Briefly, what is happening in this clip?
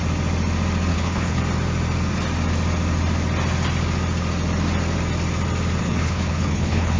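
Boat engine running steadily under way, a low even drone.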